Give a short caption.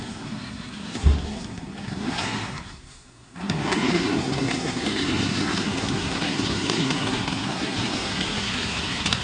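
Model diesel locomotive running on its track pulling a train of wagons: a steady motor hum with running noise from the wheels, loud for a model.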